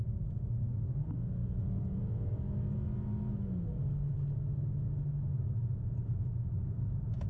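Cabin sound of a 2015 Buick Encore's 1.4L turbocharged Ecotec four-cylinder accelerating on the road. The engine note rises, drops about three and a half seconds in at an upshift, then holds steady over a constant low road rumble.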